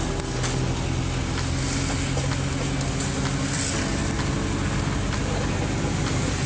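A vehicle engine running steadily while driving along a street, heard from inside the vehicle with road noise. The engine note shifts about four seconds in.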